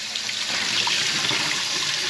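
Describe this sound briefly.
Water running steadily from a kitchen faucet into the sink.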